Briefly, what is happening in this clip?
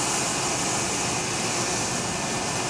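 McDonnell Douglas MD-83 airliner's twin rear-mounted Pratt & Whitney JT8D turbofans running steadily at constant power. A loud, even rushing hiss with a thin high whine, holding the same level throughout with no spool-up.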